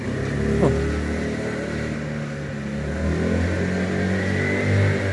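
A passing vehicle's engine running and revving, its pitch stepping up and down, loudest from about three seconds in.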